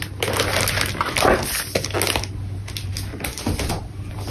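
A large hardcover atlas being handled: pages and cover rustling, a thump about one and a half seconds in, then a few light knocks as the book is moved off the table.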